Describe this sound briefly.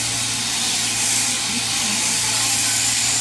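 Sheep-shearing machine handpiece running steadily, a hissing buzz with a low hum under it, as the fleece is cut off a sheep.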